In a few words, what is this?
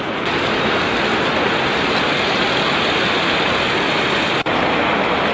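waterfall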